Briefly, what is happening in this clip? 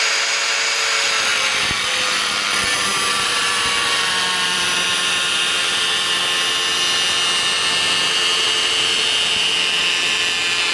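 Electric angle grinder running and grinding a steel knife blade made from a chainsaw bar, first with a sanding disc and later with a thin grinding disc on the edge.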